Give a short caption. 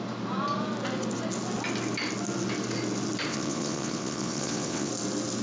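Thick slabs of pork sizzling on a hot barbecue grill plate, with a few sharp metallic clicks as kitchen scissors cut the meat.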